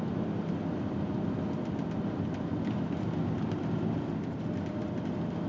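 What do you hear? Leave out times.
Inside the cab of a 2001 Chevy-chassis Fleetwood Tioga Arrow Class C motorhome under way: steady engine drone and road noise, with a low, even hum.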